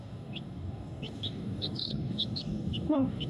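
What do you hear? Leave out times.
Young chicken peeping over and over.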